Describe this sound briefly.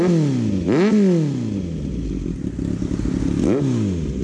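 KTM Duke 390's single-cylinder engine held at high revs through a burnout.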